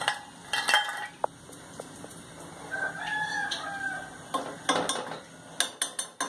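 A rooster crows once in the background, just before the middle, a pitched call lasting about a second that rises and falls. In the second half come quick light knocks and clicks, like steel utensils and a steel bowl being handled.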